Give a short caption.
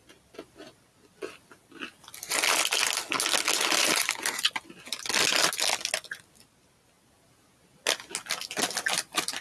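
Crinkly snack bag rustling and crunching in two stretches of bursts.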